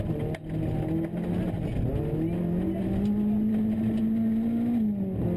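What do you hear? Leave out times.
Opel Astra GSi 16V rally car's 16-valve four-cylinder engine driven hard, revs climbing and dropping with gear changes and lifts of the throttle.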